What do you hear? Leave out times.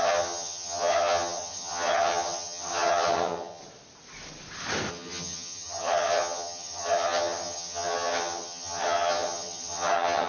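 Graco airless paint sprayer spraying wall paint.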